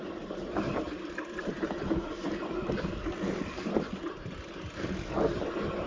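Mountain bike rolling fast down a dirt forest trail: tyres running over dirt and roots, with the bike's frame and chain rattling and knocking over the bumps and wind on the microphone.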